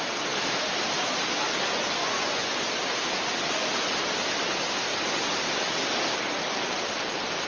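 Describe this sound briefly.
Steady, even hiss at a constant level, with no distinct events or voices in it.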